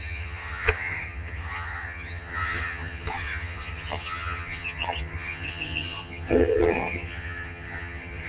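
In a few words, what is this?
chicken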